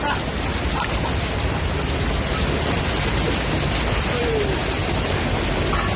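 Heavy rain falling in a steady hiss over a flooded street.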